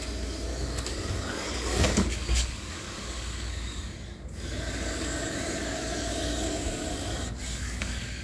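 Egyptian cobra hissing, with two dull knocks a little over one and a half seconds in.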